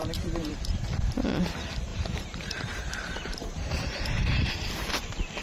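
Footsteps on a dirt path while walking, with a low rumble of wind on the microphone and faint voices.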